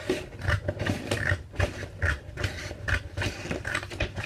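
Scissors cutting through a sheet of A4 paper, a steady run of short snips about two to three a second.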